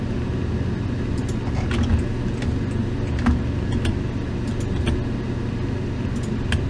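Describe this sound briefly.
Computer keyboard and mouse being operated: about a dozen short, irregular clicks spread unevenly over a steady low hum.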